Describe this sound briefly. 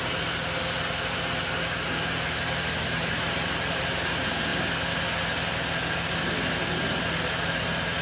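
The Mercedes OM642 3.0-litre V6 turbodiesel of a 2007 Dodge Sprinter van.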